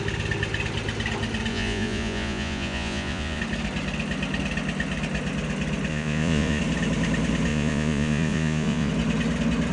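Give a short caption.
A 1958 Chevrolet Biscayne's engine idling steadily as the car creeps down a trailer ramp.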